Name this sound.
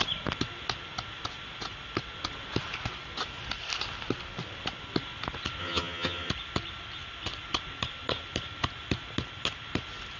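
stone pestle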